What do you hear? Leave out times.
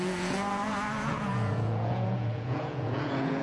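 Ford Escort Mk2 rally cars at full throttle on gravel stages, engines revving hard through the gears, the note climbing and dropping at each shift and lift, in a few back-to-back passes.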